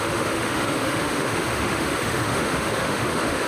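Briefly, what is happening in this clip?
River rapids rushing steadily over and between boulders, white water churning in a small chute.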